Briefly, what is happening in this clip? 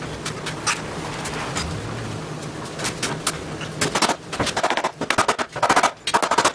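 Steel sash clamps being handled and set across a door frame during a glue-up, with a few clanks early on over a faint low hum.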